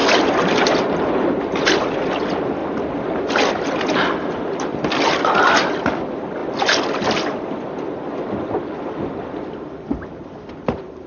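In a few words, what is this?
oar splashing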